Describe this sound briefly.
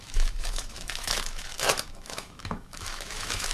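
Foil trading-card pack wrappers being torn open and crinkled by hand, with cards shuffled between the fingers.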